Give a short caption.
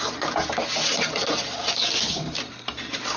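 Cardstock being handled and folded by hand along its creases: rustling and light crackling of card, with scattered small taps.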